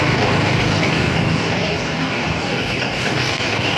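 A motor vehicle engine running steadily at idle, a low even hum under a background haze.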